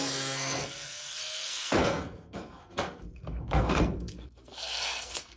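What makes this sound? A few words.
sheet metal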